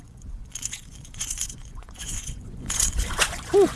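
Water splashing and sloshing at the surface in several short bursts beside the boat's hull as a redfish is unhooked and released, kicking as it swims off.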